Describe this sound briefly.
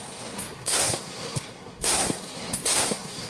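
SIG 516 AR pistol, a short-stroke gas-piston AR, firing single semi-automatic shots.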